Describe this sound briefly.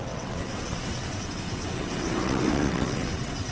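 Auto-rickshaw engine running with road noise, heard from inside the open cabin.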